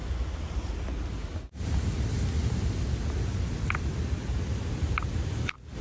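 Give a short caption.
A hammer striking a stone nodule on a rock to split it open for a fossil.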